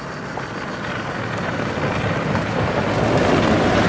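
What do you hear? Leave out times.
Land Rover Discovery's turbo-diesel engine growing steadily louder as it comes along the bank and passes close, pulling a water skier, mixed with the rushing spray kicked up by the ski.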